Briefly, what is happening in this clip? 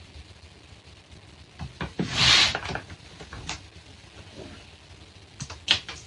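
A plastic spoon scraping and clicking against a plastic takeout bowl while eating.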